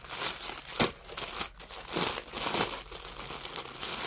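Clear plastic bag crinkling in several irregular crackly handfuls as a folded suit is pulled out of it.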